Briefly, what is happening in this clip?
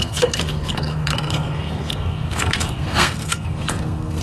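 Ignition coil packs being pushed into the spark plug wells and snapped into place: scattered short plastic clicks and light rattles, several times.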